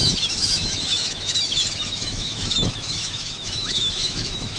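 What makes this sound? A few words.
bird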